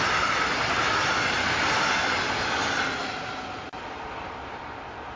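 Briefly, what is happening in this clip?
Double-deck regional train hauled by a DB class 218 diesel-hydraulic locomotive: the rumble of a passing train dies away.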